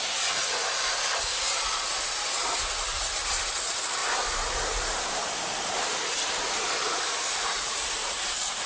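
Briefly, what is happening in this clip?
High-pressure washer spraying water through its lance: a steady hiss of the jet striking the truck's wheel, wheel arch and body.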